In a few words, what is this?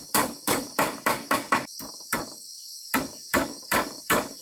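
hammer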